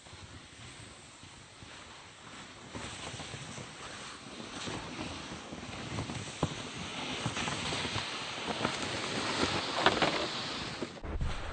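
A loaded sled dragged over packed snow and boots crunching in the snow, growing steadily louder as they come closer. Near the end, close crunching footsteps in snow over a low rumble of wind on the microphone.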